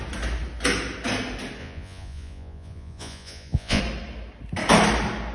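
A door being opened and closed: thuds and rustling, with one sharp click, like a latch, a little past halfway.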